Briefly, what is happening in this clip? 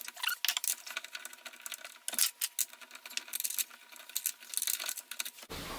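Hand-fitting a hatch gas strut.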